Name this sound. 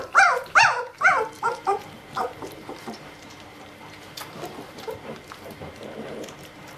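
puppy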